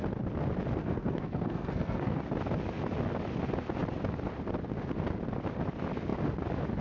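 Wind buffeting the microphone of a camera on a moving car, a dense rushing noise with many small irregular gusts, over the car's steady road noise.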